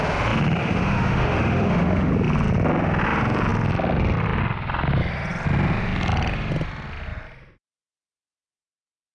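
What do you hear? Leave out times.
Water and air rushing over a GoPro sliding down an enclosed tube water slide, a loud steady rumble of water and wind on the microphone.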